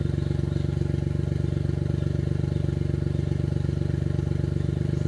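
Suzuki Jimny JA11's small three-cylinder engine running at a steady speed while the vehicle is winched slowly through mud: an even, unchanging drone with a fast regular pulse.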